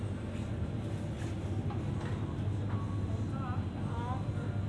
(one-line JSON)
{"title": "Poznan, Jana III Sobieskiego housing estate - convenient store", "date": "2014-07-11 22:00:00", "description": "binaural recording. a short visit to a convenient store.", "latitude": "52.46", "longitude": "16.90", "altitude": "101", "timezone": "Europe/Warsaw"}